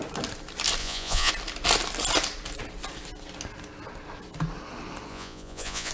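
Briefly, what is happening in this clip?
Foil wrappers of Leaf Draft Football trading card packs crinkling and being torn open by hand, in irregular rustles that come and go.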